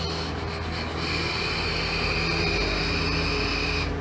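A long draw on a Smok TFV12 Prince sub-ohm tank with its airflow fully open, heard as a steady airy hiss of air pulled through the tank and coil. It starts about a second in after a few faint clicks and cuts off sharply at the end.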